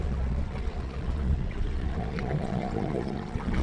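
Wind buffeting the microphone over the low, steady running of a Suzuki 300 outboard at trolling speed, with choppy sea water washing around the boat.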